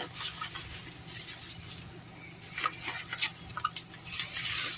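Plastic bubble wrap crinkling and rustling as it is pulled off a toy by hand, with a few sharper crackles about three seconds in.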